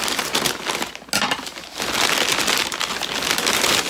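Plastic shipping mailer crinkling as it is cut open with scissors and handled, with one sharp, loud crackle about one and a half seconds in.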